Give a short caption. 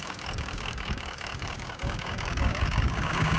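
Engines of a pickup truck and a stuck SUV revving under load as the truck pulls the SUV out of snow on a tow strap. The revving comes in two surges that rise and fall.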